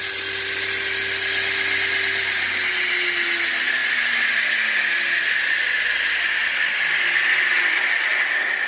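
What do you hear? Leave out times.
Shop-built 2x72 belt grinder running with no workpiece: the hum of its 1.5 hp three-phase motor, driven by a variable frequency drive, under the high hiss and whine of the 2-inch belt running over its wheels.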